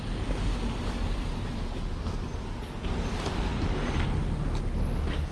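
Steady street traffic noise from passing cars, with wind rumbling on the microphone.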